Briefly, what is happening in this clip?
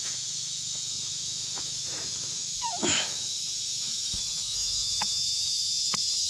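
A loud, steady, high-pitched insect chorus.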